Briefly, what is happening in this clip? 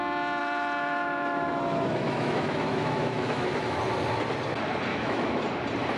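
Diesel freight locomotive's air horn blowing.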